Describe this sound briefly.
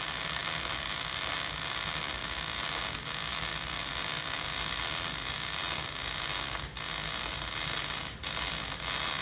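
MIG welding arc crackling steadily as a bead is run.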